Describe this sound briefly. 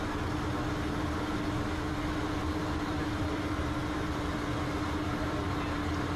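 Steady in-flight noise in a Learjet cockpit: rushing air and engine noise with a constant hum through it, unchanging throughout.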